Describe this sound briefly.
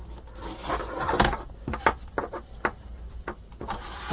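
Handling noise from a wooden door-hanger round on a countertop: scattered light knocks and taps.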